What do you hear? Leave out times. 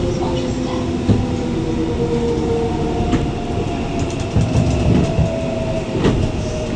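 Korail 3000-series electric subway train braking into a station, heard from inside the car.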